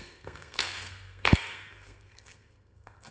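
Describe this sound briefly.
Glossy slime being stretched, folded and squeezed by hand, giving irregular sticky crackles, pops and squelches.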